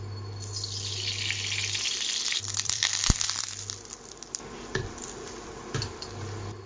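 Ghee sizzling in a hot nonstick frying pan: a hiss that swells, peaks about three seconds in and dies away, followed by a few light taps and scrapes of a wooden spatula stirring semolina in the pan.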